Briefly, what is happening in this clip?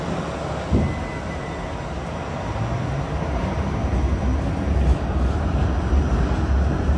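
New York City subway train on the B line pulling out of the station and picking up speed, heard from inside the car. The traction motors whine up in pitch and the wheel-and-track rumble grows steadily louder.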